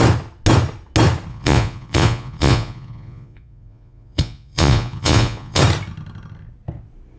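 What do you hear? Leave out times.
Hammer blows on a race driver set on the rear bushing of a Muncie 4-speed's aluminium extension housing, driving the bushing down into its bore.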